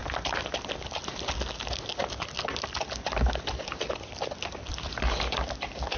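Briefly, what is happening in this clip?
Two dogs eating from a plastic tray: an irregular run of quick clicks and smacks from chewing, licking and teeth knocking on the plastic, with a few dull thumps.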